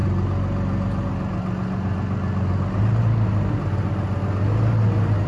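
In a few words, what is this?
wheel loader engine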